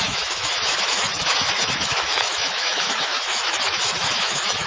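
Skis sliding over snow, a steady hiss, with wind rumbling on the microphone.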